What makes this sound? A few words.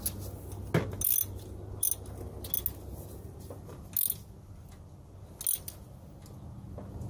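ratchet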